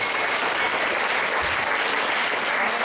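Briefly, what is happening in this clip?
Crowd applauding: many people clapping steadily.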